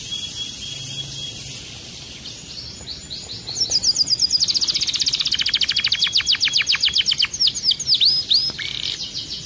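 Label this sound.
canary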